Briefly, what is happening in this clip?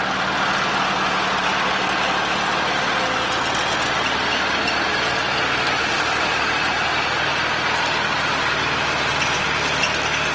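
Allis-Chalmers Model C tractor's four-cylinder engine running steadily as it drives a belly-mounted mower across a lawn, an even, unbroken engine note throughout.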